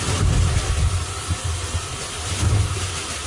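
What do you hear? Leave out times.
Kitchen tap running in a steady stream into a stainless-steel sink filling with water.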